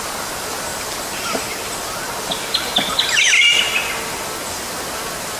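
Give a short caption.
Bush ambience: an insect buzzing.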